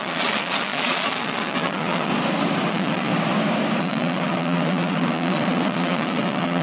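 Rotary moulder dog-biscuit machine running: a steady mechanical hum and rush from its moulding roller, drive motors and conveyor belts, with a thin, steady high whine over it.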